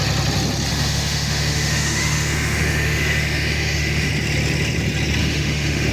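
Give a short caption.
Tractor engine running steadily under a constant load, driving a capstan winch that hauls in the rope of a beach seine net.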